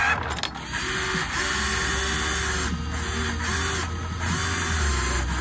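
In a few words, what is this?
RC toy motor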